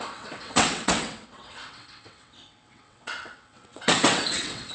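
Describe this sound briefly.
Boxing gloves punching a leather heavy bag.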